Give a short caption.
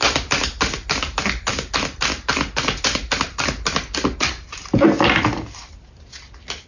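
A deck of tarot cards being shuffled by hand.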